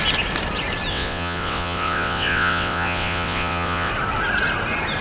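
Soft birdsong: many short chirps and slurred whistles from several birds, over a faint background hiss.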